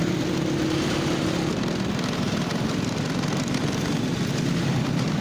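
Motorcycle engine running steadily while riding, a low even hum under rushing wind and road noise.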